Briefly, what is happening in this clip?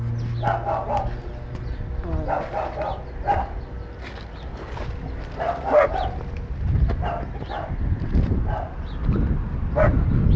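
Propeller engine of a low-flying crop-spraying plane passing overhead.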